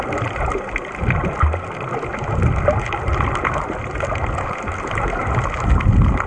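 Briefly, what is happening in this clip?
Muffled underwater water noise picked up by a camera in its waterproof housing.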